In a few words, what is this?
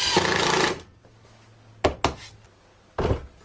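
power drill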